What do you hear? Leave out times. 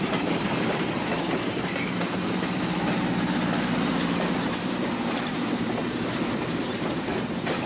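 A train running on rails, a steady rumbling noise.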